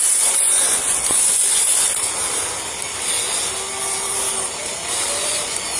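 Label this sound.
ambient noise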